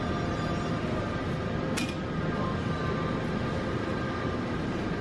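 Steady supermarket background noise: a constant rumbling hiss with faint steady hums, and one short sharp click about two seconds in.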